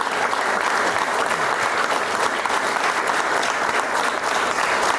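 Applause from a group of about a dozen people clapping, steady and even throughout.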